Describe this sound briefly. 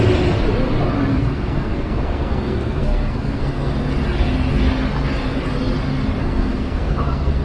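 City street ambience: road traffic running steadily alongside the sidewalk, with passersby's voices.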